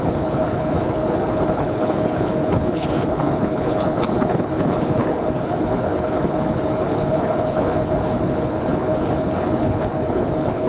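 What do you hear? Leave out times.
Passenger boat's engine running steadily, a constant drone with a steady hum, heard through the open cabin window over water and wind noise.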